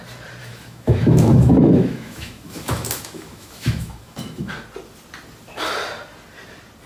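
Thuds on a wooden floor as a person drops into a devil press with a kettlebell, the heaviest about a second in, then a few lighter knocks and a short breath out about six seconds in.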